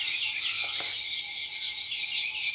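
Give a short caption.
Evening chorus of frogs and insects, a steady high trilling.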